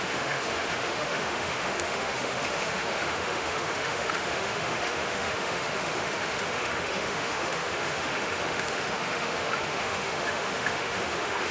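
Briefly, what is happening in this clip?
Steady sound of running water, like a flowing stream, unchanging throughout, with a few faint sharper drips or ticks.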